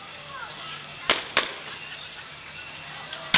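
Fireworks going off: two sharp bangs about a second in, then another two near the end, with background voices between them.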